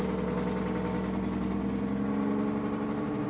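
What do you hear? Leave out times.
International 9900ix truck's diesel engine heard from inside the cab.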